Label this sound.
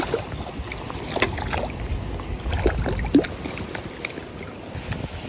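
water splashing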